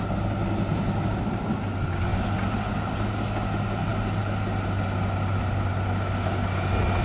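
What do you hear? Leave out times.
Heavy diesel earthmoving machinery running steadily, a low engine drone with a thin steady whine above it.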